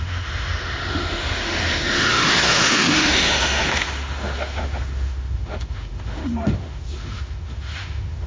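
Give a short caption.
A radio-controlled on-road GT car running on asphalt. It fades as it drives off.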